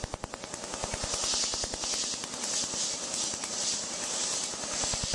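Tattoo removal laser firing a rapid train of sharp snapping pulses, about ten a second, as it passes over tattooed skin, with a steady hiss of air from the hose aimed at the spot.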